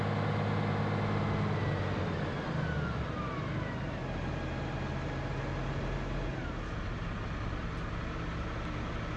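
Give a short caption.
Valtra tractor's diesel engine running steadily under way.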